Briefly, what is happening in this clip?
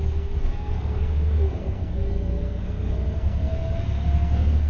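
Interior of a Volvo B7RLE single-deck bus on the move: low engine and road rumble under a loud whine from the ZF automatic gearbox.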